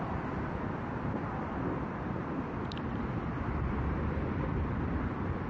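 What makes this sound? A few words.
ambient noise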